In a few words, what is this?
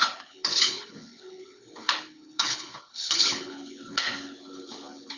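wok stirring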